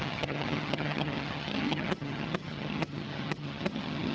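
Fireworks going off: a rapid, irregular series of sharp cracks and bangs, about a dozen in a few seconds, over a steady wash of background noise.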